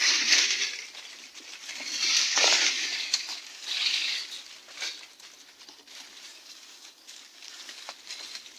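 Footsteps crunching through dry leaf litter and brittle twigs, in a few separate crackling bursts with small sharp snaps between them.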